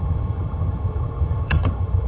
Sound effects > Objects / House appliances
GAMEVideo-Blue Snowball Microphone, MCU Nintendo, DS, Console, Buttons Nicholas Judy TDC
Nintendo DS console buttons.
Blue-brand, console, foley, nintendo-ds